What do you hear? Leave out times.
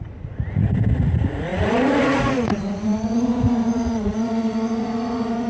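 Holy Stone HS700 quadcopter's motors and propellers spinning up for takeoff.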